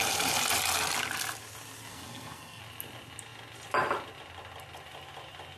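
Shelled green peas poured into a steel pot of boiling water: a splashing rush for about a second and a half, then a faint steady hiss. A single sharp knock about four seconds in.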